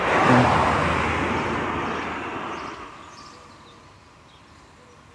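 A road vehicle passing, a broad rush of tyre and engine noise that fades away over about three seconds.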